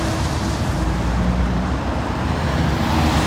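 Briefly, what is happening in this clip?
Boeing 767-300ER jet airliner on final approach passing low overhead.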